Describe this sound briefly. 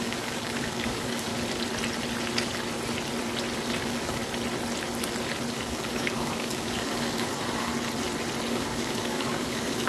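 Marinated pork chops frying in butter, garlic and pan juices in a nonstick skillet. There is a steady sizzling hiss, scattered small pops and crackles, and a faint steady hum underneath.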